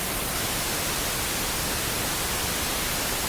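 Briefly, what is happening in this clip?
Pink noise test signal: a steady, even hiss spread across the whole audible range, unchanging throughout. It is the kind of signal used for burning in or warming up loudspeakers.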